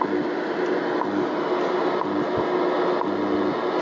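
Realistic DX-66 portable radio receiving a shortwave time-signal station: a short tick once each second over steady static hiss, with a steady low tone underneath.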